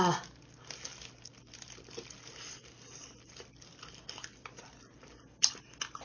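A short vocal cry at the start, a reaction to the burning spiciness of the chicken. It is followed by faint crinkling of a disposable plastic glove and soft biting and chewing of a fried chicken wing.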